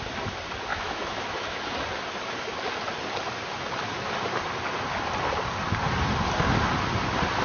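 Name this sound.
wind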